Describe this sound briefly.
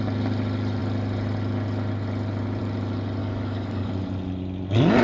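Chevrolet C8 Corvette's 6.2-litre V8, fitted with Paragon Performance sport catalytic converters and the stock exhaust, starts up and holds a high idle.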